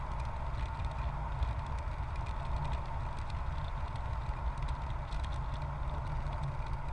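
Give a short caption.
Motorcycle engine running steadily at cruising speed, heard on board the moving bike, with wind rushing over the microphone.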